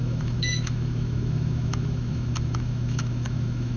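Touchstone electric fireplace giving one short high beep about half a second in, acknowledging a button press on its remote. A few faint clicks follow, over a low steady hum.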